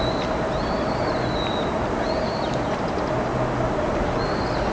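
A bird calling with about five high, drawn-out whistled calls, each rising slightly and then falling away, over a steady low hum.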